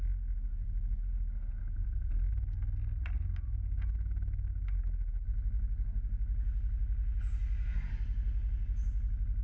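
Quad ATV engine idling steadily close by, with a few light clicks; the sound cuts off suddenly near the end.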